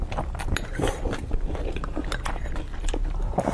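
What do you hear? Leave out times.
Close-miked eating sounds: chewing and slurping soup from bowls and spoons, with chopsticks and spoons clicking against ceramic bowls.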